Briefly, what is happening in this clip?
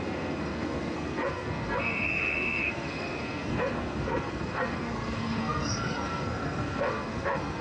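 A dog barking in short, sharp yaps, a dozen or so spread out over a steady background rumble.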